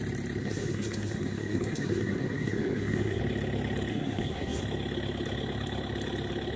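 An engine idling steadily, an even low hum that does not change, with a few faint clicks and snaps over it.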